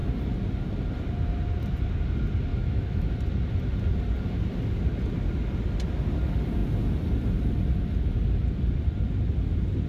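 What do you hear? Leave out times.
Water spraying hard onto a car's windshield and roof in an automatic car wash, heard from inside the car, as a bright hiss.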